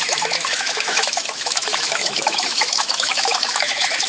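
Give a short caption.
Water trickling steadily.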